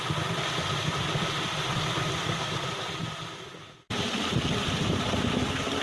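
Tubewell water rushing over a drop into a concrete irrigation channel, with the pump's diesel engine running steadily underneath. The sound breaks off for an instant about three and a half seconds in, then resumes.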